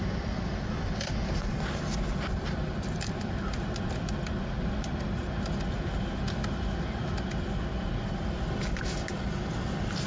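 Steady low rumble inside the cabin of a 2022 Jeep Grand Cherokee 4xe plug-in hybrid, with scattered light clicks and ticks, the sharpest about a second in.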